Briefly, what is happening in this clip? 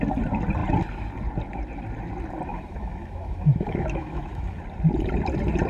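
Scuba diver breathing through a regulator underwater: long rushes of exhaled bubbles.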